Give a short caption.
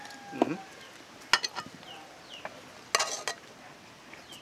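Close mouth sounds of people eating grilled ribs by hand.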